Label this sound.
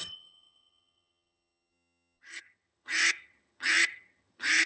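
duck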